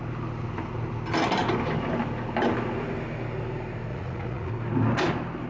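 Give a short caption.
JCB 3DX backhoe loader's diesel engine running steadily, its note swelling a few times as it works under load, with about a dozen sharp knocks spread throughout as the bucket and arm work.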